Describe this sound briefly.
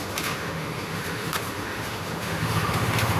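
Small plastic toy parts handled by hand, giving a few sharp clicks over a steady low hum.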